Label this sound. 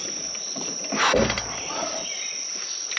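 tractor engine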